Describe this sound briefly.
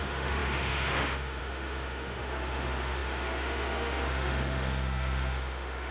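Paramotor engine and propeller running at low throttle.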